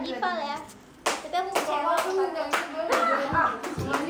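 Hand claps, about two a second, starting just over a second in after a short lull, with voices sounding between the claps.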